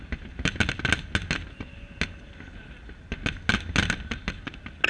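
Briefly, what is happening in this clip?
Aerial fireworks shells bursting in rapid volleys.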